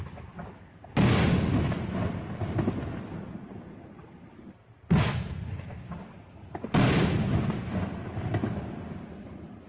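Two 5-inch canister shells fired from a T-800 24-shot, 60-gram aerial shell cake. Each launches from its tube with a sharp thump, and about a second and a half later it bursts overhead with a loud boom that rumbles and fades over several seconds.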